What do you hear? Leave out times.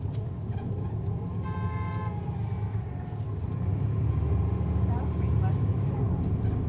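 Cummins ISL9 diesel engine of a NABI 40-SFW transit bus, heard from the rear seats as the bus drives.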